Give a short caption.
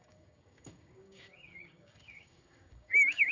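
Pet common mynas calling with short chirps and whistles.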